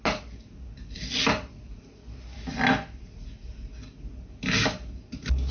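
Chef's knife cutting an onion on a wooden cutting board: about five separate strokes, each ending in a sharp knock of the blade on the board, a second or two apart.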